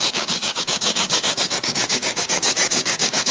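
Hand sanding with a foam sanding sponge on painted pine crown molding: quick, even back-and-forth rubbing strokes, about six a second, smoothing dried wood filler at a joint.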